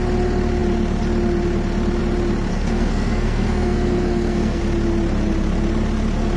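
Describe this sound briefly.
Hindustan 80 tractor's diesel engine running steadily while driving and pulling a trailer.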